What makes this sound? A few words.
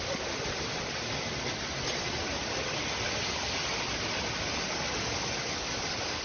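fountain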